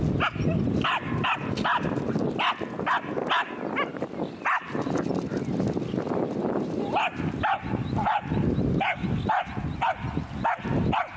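A Scottish terrier barking in short, sharp yaps, about two a second, with a brief pause around the middle.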